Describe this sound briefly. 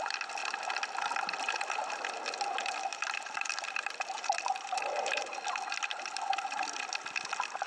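Underwater sound on a coral reef, picked up by a camera below the surface: a steady watery hiss scattered with many short, irregular clicks and crackles.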